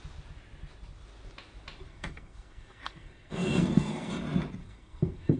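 A Stanley Bedrock No. 608 jointer plane's cast-iron body handled on a wooden workbench: a few light clicks, then about a second of scraping as it slides across the bench, then two sharp knocks against the wood.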